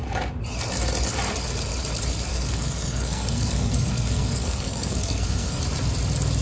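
Water running steadily from an outdoor wall tap and splashing on the concrete. The flow starts about half a second in.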